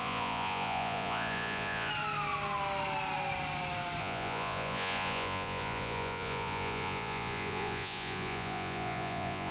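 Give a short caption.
Several fire truck sirens wailing at once, their pitch repeatedly winding up and sliding down, with passing fire engines running underneath.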